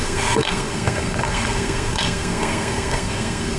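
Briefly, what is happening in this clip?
Knife blade cutting slices off a bar of soap, each cut ending in a sharp click.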